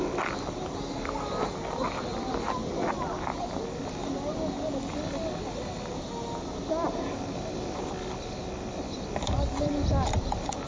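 Football match on a dirt pitch: scattered distant shouts and calls of young players, with sharp knocks of the ball being kicked. About nine seconds in, several louder kicks come in quick succession along with a brief low rumble.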